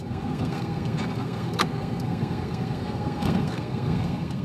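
Car interior noise while driving: a steady low rumble of engine and road, with a faint steady whine above it and a single sharp click about one and a half seconds in.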